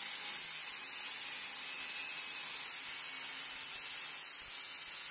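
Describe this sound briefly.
Angle grinder with a cutting disc cutting through the mounting flange of a Honda CG125 carburetor held in locking pliers. A steady hiss of the disc on metal.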